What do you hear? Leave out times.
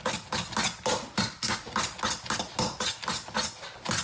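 A hand squishing and kneading a wet mixture of raw minced beef, egg and chopped leek in a stainless steel bowl.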